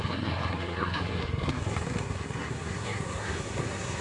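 Honda Scoopy scooter's small single-cylinder engine running steadily at low riding speed, a low even drone.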